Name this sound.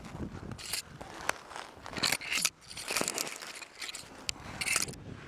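tree climbing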